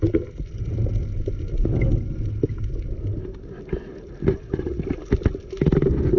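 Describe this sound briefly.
Muffled underwater sound picked up by a submerged camera: a steady low rumble of water with scattered sharp clicks and knocks.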